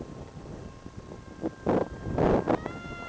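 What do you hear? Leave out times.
Electric pusher motor and 6x5.5 APC propeller of an RC foam jet whining as the plane flies.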